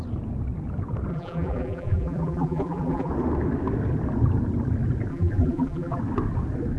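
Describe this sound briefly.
Low, steady underwater water rumble with slow, washing swells.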